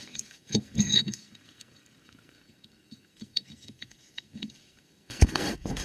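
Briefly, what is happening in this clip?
Light metallic clinks and taps of a cast-iron engine main bearing cap and its bolts being handled and set down on the bench.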